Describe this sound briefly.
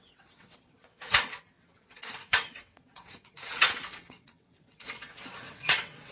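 Aluminium articulated ladder being folded shut: a string of irregular sharp metallic clanks and clicks as its hinged sections are unlocked and swung together.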